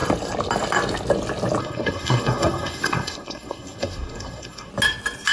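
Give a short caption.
Wooden spoon stirring thick chicken curry in a pressure cooker pot, with soft wet stirring sounds and a few sharp knocks of the spoon against the cookware.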